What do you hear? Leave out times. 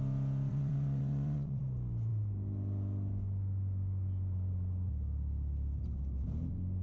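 Porsche 944's four-cylinder engine under way, heard from inside the cabin.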